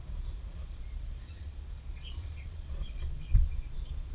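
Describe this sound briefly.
Graphite pencil scratching lightly on paper in short strokes, in two bursts.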